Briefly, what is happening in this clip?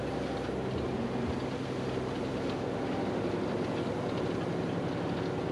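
A military 5-ton 6x6 dump truck's diesel engine running as the loaded truck drives, its pitch stepping up and down now and then with the throttle.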